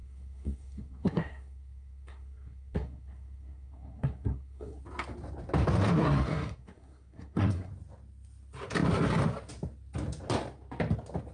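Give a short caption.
Knocks and clunks of plastic parts being handled on an Indesit condenser tumble dryer as its condensed-water container is pulled out of the top drawer slot. Several longer scraping noises among them.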